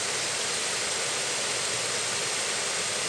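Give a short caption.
Mountain stream rushing over rocks in small cascades.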